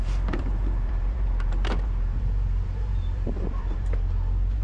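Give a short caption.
Pickup truck engine idling with a steady low hum.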